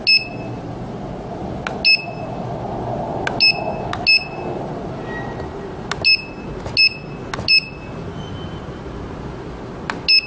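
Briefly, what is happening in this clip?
Touchscreen control panel of an IPL/E-light SHR machine beeping at each stylus tap.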